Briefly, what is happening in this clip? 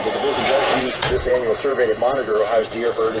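An AM broadcast voice playing through the Sangean PR-D6 portable radio's small speaker. It sounds thin and tinny over a steady hiss of static.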